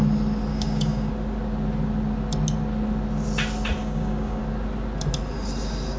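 Computer mouse clicking, three quick double clicks spread across a few seconds, faint over a steady low electrical hum, with a brief soft hiss just past the middle.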